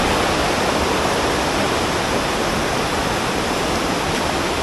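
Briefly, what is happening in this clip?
Shallow rocky river rushing over boulders in a steady wash of water noise.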